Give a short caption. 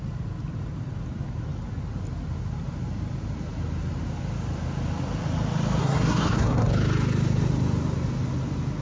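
A motor vehicle passing by.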